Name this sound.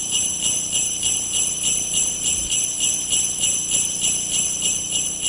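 sleigh bells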